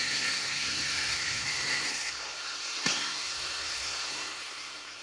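Corded angle grinder cutting steel, its disc running at a steady whine. About two seconds in the cut ends; there is a knock about three seconds in, then the whine falls and fades as the disc spins down.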